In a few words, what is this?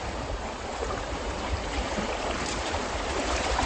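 river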